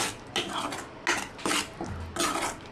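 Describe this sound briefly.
A metal spoon stirs and scrapes a thick masala paste around a kadhai as the spices are fried, with repeated sharp clicks of the spoon against the pan.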